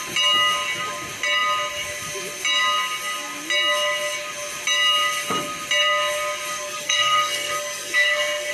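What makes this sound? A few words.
steam locomotive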